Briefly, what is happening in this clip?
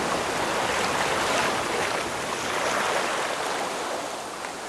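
Ocean surf.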